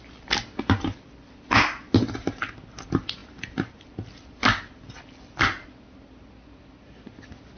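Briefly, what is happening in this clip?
Glossy pink slime being squeezed and kneaded by hand.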